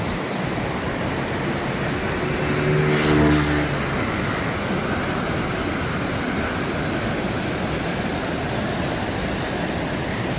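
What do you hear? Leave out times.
Steady rushing of a flooded river pouring through barrage gates, a constant even roar of water.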